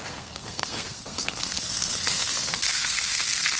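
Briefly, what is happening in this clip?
Wood campfire crackling with sharp pops, and bacon sizzling in a frying pan over the flames.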